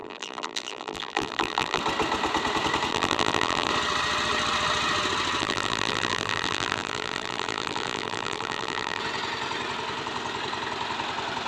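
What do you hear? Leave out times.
Power tiller's single-cylinder diesel engine catching after being cranked.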